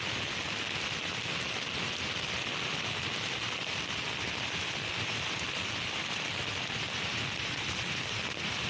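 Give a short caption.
Heavy rain falling steadily, an even hiss of drops that keeps up without let-up.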